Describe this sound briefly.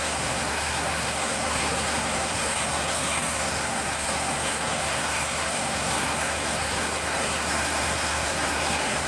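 Wood-Mizer LT50 hydraulic sawmill running, its engine steady under load while the band saw cuts through the log with a hiss.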